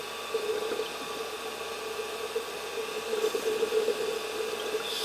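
Underwater scuba sounds: a diver's regulator breathing, with irregular bubbling throughout and a rush of exhaled bubbles starting near the end.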